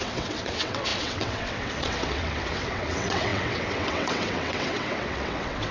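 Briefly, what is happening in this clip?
Tennis ball knocks on a clay court.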